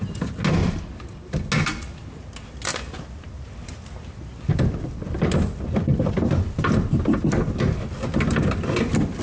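Plastic engine splash guard under a car being worked loose by hand and pulled down: a string of irregular sharp plastic clicks, knocks and rattles.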